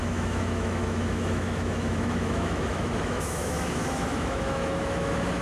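Tri-Rail Brookville BL36PH diesel locomotive running under load as the train pulls out, a steady low drone with a tone that rises in pitch in the second half as it gathers speed. A short hiss about three and a half seconds in.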